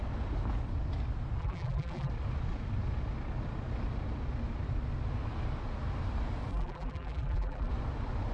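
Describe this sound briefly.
Steady low road and wind rumble of a car driving, heard from the car itself.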